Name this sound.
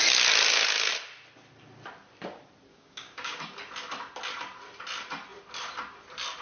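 impact driver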